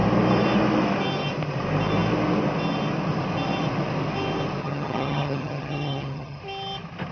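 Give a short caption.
JCB backhoe loader's diesel engine running and revving under load as the front bucket pushes earth and rock.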